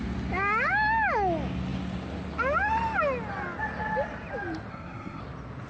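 An animal's calls: three drawn-out meow-like cries, each rising then falling in pitch. The first two are clear and the third, near the end, is fainter.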